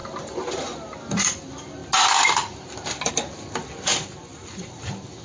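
Metal hand tools clinking and clattering against a stripped engine block and its crankshaft bearing caps. The loudest is a short clatter about one and a half seconds in, followed by several lighter clinks.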